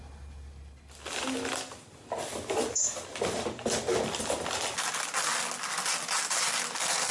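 Gift-wrapping paper crinkling and tearing as a present is unwrapped, starting suddenly about a second in as a dense run of irregular rustles and rips.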